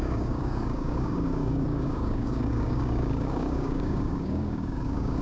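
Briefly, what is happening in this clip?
Dual-sport motorcycle engine running under load as the bike climbs a rocky dirt trail, its note rising and falling with the throttle, heard close up from the handlebars.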